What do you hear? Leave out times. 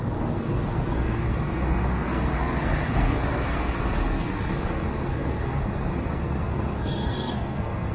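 Steady low outdoor rumble with no clear single source.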